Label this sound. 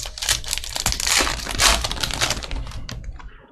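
card pack wrapper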